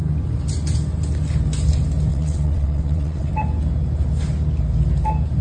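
Steady low store background hum and rumble, with a few faint clicks and two short faint high tones a couple of seconds apart.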